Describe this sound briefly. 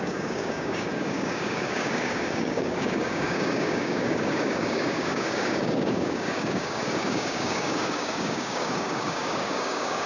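Freight train of covered hopper cars rolling past: a steady rumble and rattle of steel wheels on the rails, with a few sharp clanks.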